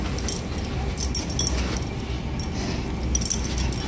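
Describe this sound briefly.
Mastiff puppy chewing and nosing at itself, with faint scattered metallic clinks and small clicks as it shifts.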